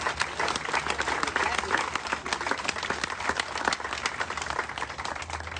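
Crowd applauding: dense, irregular clapping that thins out toward the end.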